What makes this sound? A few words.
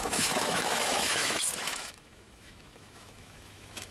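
pan scraping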